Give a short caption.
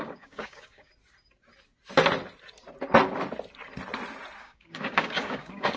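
Bamboo poles and split bamboo strips clattering and knocking together as they are picked up and dropped onto a pile, a long run of irregular hollow knocks with a few brief pauses.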